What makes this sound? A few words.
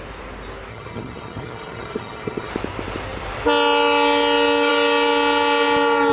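passing train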